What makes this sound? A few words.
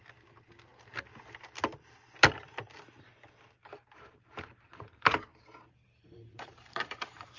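die-cutting machine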